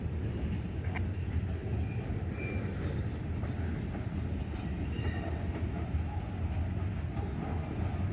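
Freight cars, covered hoppers and centerbeam flatcars loaded with lumber, rolling past with a steady low rumble of wheels on rail, and a few short faint high squeals from the wheels.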